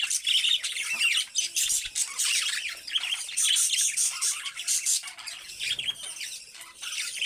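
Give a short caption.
A flock of budgerigars chattering without a break, warbles and chirps mixed with bursts of rapid clicking.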